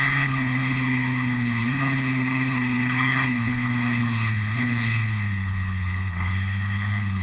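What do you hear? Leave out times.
KTM 144 SX two-stroke single-cylinder engine heard from a camera mounted on the bike, revs rising and falling over and over as it accelerates out of corners and rolls off into them.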